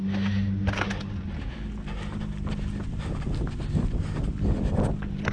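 Footsteps and scuffs on a paved court, with scattered knocks and a sharp knock near the end, over a steady low hum.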